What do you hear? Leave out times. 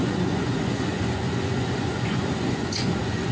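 Steady low background rumble.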